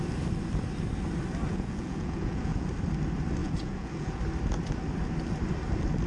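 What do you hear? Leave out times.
Steady wind rush on the microphone of a camera riding in a road-cycling pack at racing speed.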